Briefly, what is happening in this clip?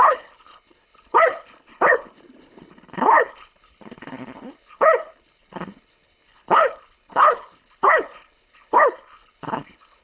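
Chihuahua barking.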